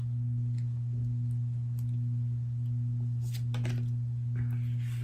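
Steady low hum with a fainter overtone above it, unchanging throughout. A few light rustles and clicks of trading cards being handled come about three and a half to four seconds in and again near the end.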